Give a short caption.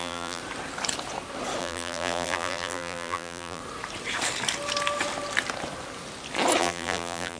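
Soft wet handling sounds of a plucked duck carcass being pulled open by hand and its innards drawn out.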